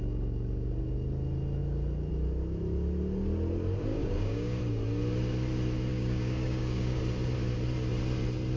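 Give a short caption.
Turbocharged Toyota 1UZ quad-cam V8 in a KE20 Corolla, heard from inside the cabin.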